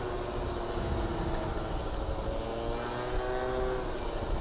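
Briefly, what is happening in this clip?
Gilera Stalker 50 cc two-stroke twist-and-go scooter engine heard from the rider's seat.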